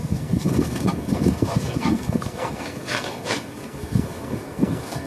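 A dog panting hard from running, with quick uneven breaths mixed with short sharp snaps and thuds.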